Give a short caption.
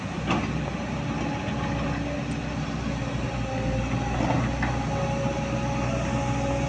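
Diesel engine of a Volvo crawler excavator running steadily.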